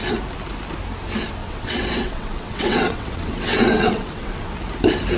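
Wet steel filler scraper dragged over polyfiller on the painted wooden door frame, pressing filler into old screw holes. It makes about half a dozen short, faint scrapes.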